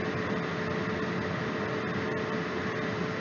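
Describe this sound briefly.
Steady rushing noise with a constant hum from the running kitchen stove, where an open stockpot of oysters is steaming over the lit burner.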